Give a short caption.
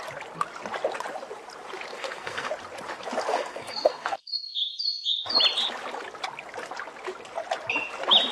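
A steady wash of water sound, with a small bird calling several times in short bursts of quick, high chirps. The sound cuts out abruptly a few times.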